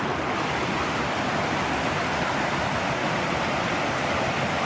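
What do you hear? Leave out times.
Rocky mountain stream rushing over boulders and small cascades.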